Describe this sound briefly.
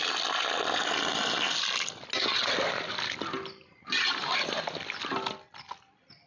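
Chicken feet bubbling and splashing in a watery sauce in a large wok while a spatula stirs them. The sound comes in short stretches broken by sudden silences.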